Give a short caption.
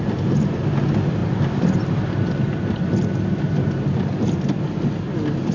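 Heavy rain drumming on a car's roof and windshield, heard from inside the cabin as a steady hiss dotted with sharp drop impacts.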